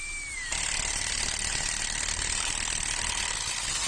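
Brushless cordless impact wrench driving a long screw into wood. The motor first runs with a whine; under a second in, the impact mechanism kicks in with loud, rapid hammering as the screw bites. The hammering stops suddenly near the end as the screw seats.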